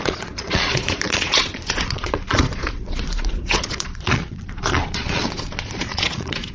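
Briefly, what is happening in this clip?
Thick pink slime with crumbled eyeshadow mixed in, squeezed, stretched and folded by hand, giving dense, irregular sticky crackles and pops.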